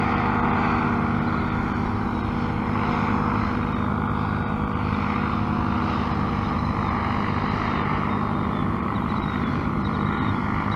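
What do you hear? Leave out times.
Engine and propeller of a Blackhawk Lowboy III paramotor trike droning steadily as it flies past.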